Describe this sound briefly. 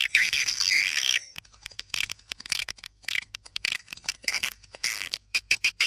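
Swiftlet lure call track ('tarik senja', the dusk pull sound played to draw swiftlets into a nesting house).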